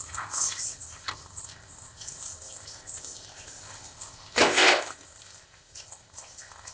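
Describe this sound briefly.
Propeller on a tiny 3 V motor churning and spraying water: irregular splashes and drips over a steady high hiss.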